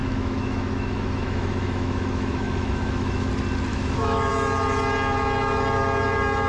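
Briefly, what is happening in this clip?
Approaching locomotive: a steady low rumble growing slightly louder.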